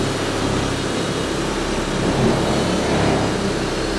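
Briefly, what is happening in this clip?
Electric random orbital buffer running steadily, its terry cloth pad buffing scratch-remover polish on a powder-coated refrigerator door.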